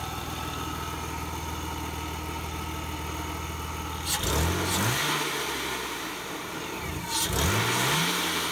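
Supercharged BMW M52TU inline-six idling steadily, then revved twice, about four and seven seconds in. Each rev rises sharply and falls back to idle, sounding strong on its newly fitted VF Engineering centrifugal supercharger.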